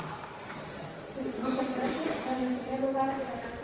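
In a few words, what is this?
applause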